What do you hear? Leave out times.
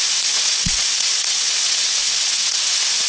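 Chunks of chicken and beef with butter sizzling on a hot flat-top griddle: a steady frying hiss with frequent sharp pops and crackles of spitting fat.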